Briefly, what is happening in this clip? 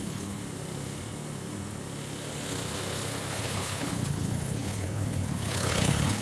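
Powersmart 144cc single-cylinder push mower engine running steadily under load while cutting grass.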